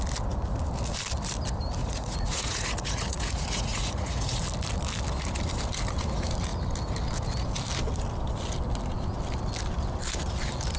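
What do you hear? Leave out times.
Aluminium foil crinkling and rustling in irregular crackles as foil-baked potatoes are unwrapped by hand.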